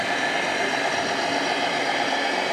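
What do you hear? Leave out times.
Radio-controlled scale trucks running, their sound modules playing diesel engine noise.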